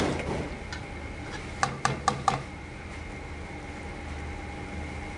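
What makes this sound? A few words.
spoon and pan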